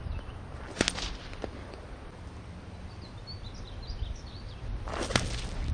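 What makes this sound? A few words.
sling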